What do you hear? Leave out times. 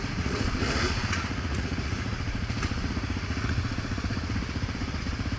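ATV engine running steadily under way over a rough gravel trail, mixed with a small Kawasaki dirt bike's engine close ahead.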